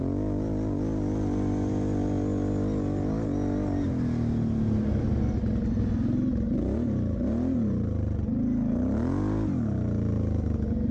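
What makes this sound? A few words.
quad engine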